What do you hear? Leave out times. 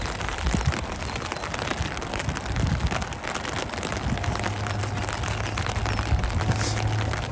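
Steady rain falling: a hiss full of small drop ticks, with a low rumble underneath.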